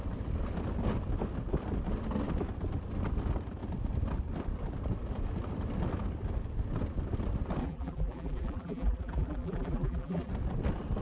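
Wind buffeting the microphone: a steady, heavy rushing noise with a deep rumble, with no clear engine note or speech over it.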